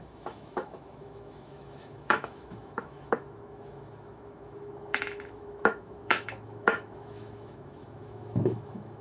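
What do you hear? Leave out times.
About a dozen sharp clinks and knocks at irregular intervals, the sound of hard objects being handled, over a faint steady hum.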